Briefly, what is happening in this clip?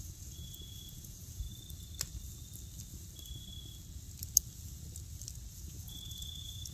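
Wood campfire burning quietly, with a few sharp crackles and pops.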